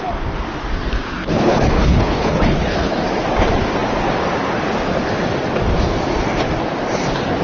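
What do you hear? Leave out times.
Creek water rushing over and between rocks in a small cascade, a steady rush.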